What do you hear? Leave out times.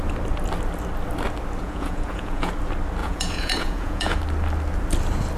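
Close-miked eating of a noodle soup: chopsticks and a metal spoon clicking against a ceramic bowl while noodles are stirred, lifted and chewed.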